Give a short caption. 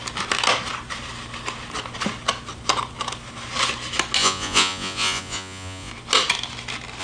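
White cardstock box being folded by hand, its bottom flaps pressed and tucked into place: irregular rustling and crinkling of stiff paper with many sharp taps.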